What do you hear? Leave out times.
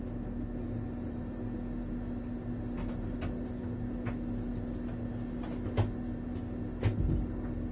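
Electric train running slowly out of a station, heard from the driver's cab: a steady electrical hum over low rolling rumble.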